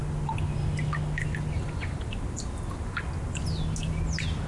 free use
tea garden recording H6 Zoom stereo